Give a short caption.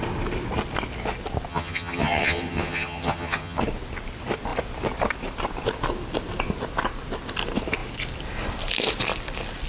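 Close-miked chewing of fresh rice-paper shrimp spring rolls.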